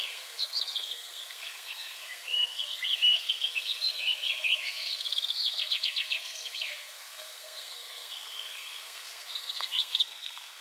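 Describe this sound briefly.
Dawn chorus of several songbirds singing: quick chirps and warbling phrases.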